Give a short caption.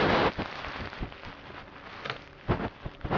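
Handling noise: rustling and scraping with scattered sharp clicks and knocks as a phone and a plastic Blu-ray case are moved about.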